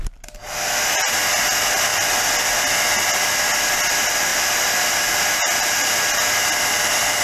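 Hot-air blower starting up about half a second in and then running steadily, blowing heat under the iPad Air's digitizer glass to soften its adhesive. A short, louder rubbing noise comes before it at the very start.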